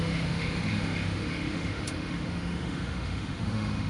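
Steady low hum of a running motor, its strongest pitch fading about three seconds in, with a single sharp tick about two seconds in.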